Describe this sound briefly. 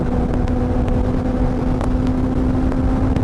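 Kawasaki Z800's inline-four engine pulling steadily under throttle at highway speed, its pitch rising slowly and evenly as the bike gathers speed in one gear, under heavy wind rush on the microphone.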